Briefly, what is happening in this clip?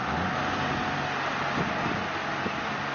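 Diesel farm machinery engines running steadily.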